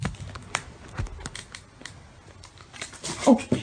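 Foil booster pack wrapper crinkling and being torn open: a string of faint crackles and clicks.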